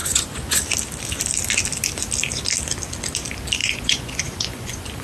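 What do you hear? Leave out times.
Cat chewing and biting at soft liverwurst in its casing.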